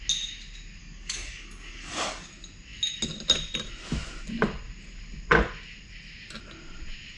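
Metal clinks and knocks of small engine parts, bolts and hand tools being handled, about six sharp strikes spread out with a couple of brief scuffs between them.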